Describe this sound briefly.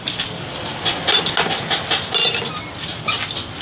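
Irregular sharp metallic clinks and taps of a long steel rod being worked against a scooter's aluminium engine casing and the floor.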